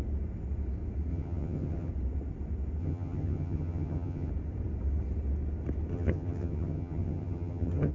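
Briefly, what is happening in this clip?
A vehicle driving on a gravel road: a steady, deep rumble of engine and tyres.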